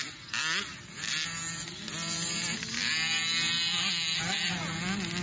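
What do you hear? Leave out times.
Small youth dirt bike engine buzzing at high revs, its pitch rising and falling as the rider throttles on and off around the track.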